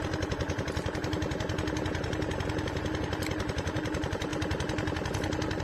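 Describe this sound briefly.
Small motor boat engine running steadily with a rapid, even pulse.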